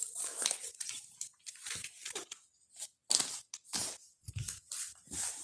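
Pet parrot chewing at something: a quick, irregular run of crunches and tearing sounds.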